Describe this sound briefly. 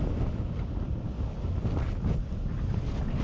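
Wind buffeting a GoPro Hero 7 microphone during a downhill ski run at about 20 km/h: a steady, heavy rumble, broken by irregular scraping hiss from the skis on groomed snow.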